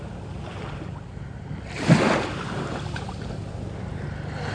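Small waves washing up onto a sandy beach at the water's edge, swelling twice: about two seconds in and again near the end.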